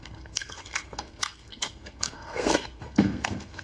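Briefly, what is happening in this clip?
Close-miked eating of oily, chili-oil-coated food: wet lip smacks, clicks and chewing.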